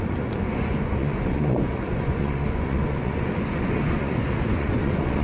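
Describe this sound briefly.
Car driving on a paved country road, heard from inside the cabin: steady engine and tyre rumble.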